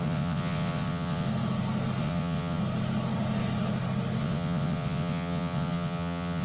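Steady low hum with a faint even hiss over it, unchanging throughout.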